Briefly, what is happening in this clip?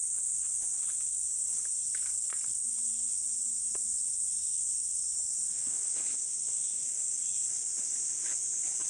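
Steady, high-pitched chorus of summer insects, with scattered rustles and clicks from tent fabric and gear being handled and steps on leaf litter.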